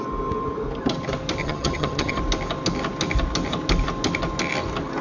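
Inotec Scamax 6x1 document scanner feeding a stack of small 56x60 mm documents through its transport. A steady machine hum runs under rapid, irregular clicking that starts about a second in and stops near the end.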